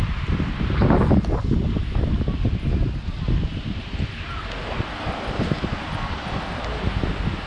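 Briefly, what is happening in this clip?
Wind noise on the camera microphone, a gusty low rumble, over city street sound with road traffic.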